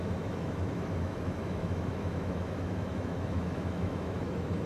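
Steady, unchanging rush of cockpit noise aboard a McDonnell Douglas MD-11 in cruise: airflow around the flight deck mixed with the aircraft's running systems.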